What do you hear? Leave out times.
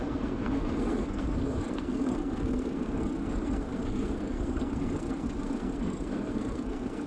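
Bicycle tyres rolling over pavement with the bike rattling over the bumps, heard close up from the handlebars as a steady rumble full of small clicks. A faint high thin whine comes and goes a few times.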